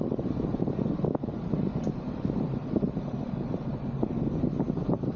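A vehicle driving over a rough, rutted dirt track: a steady low rumble with many small knocks and rattles from the bumpy ground.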